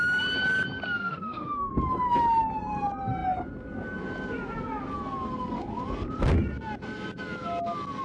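Police car siren on wail, rising and falling slowly in long sweeps, with a single sharp knock about six seconds in.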